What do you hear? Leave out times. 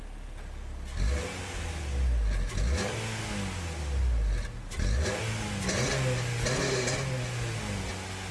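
Exhaust of a 9th-generation Honda through a fully gutted Walker Quiet-Flow muffler, the engine idling and revved repeatedly in short blips that rise and fall back to idle.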